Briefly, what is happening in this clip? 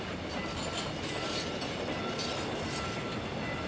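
Korail freight train of empty flat wagons rolling past at a level crossing: a steady rumble with wheels clicking over the rail joints. The crossing's warning bell rings faintly and repeatedly behind it.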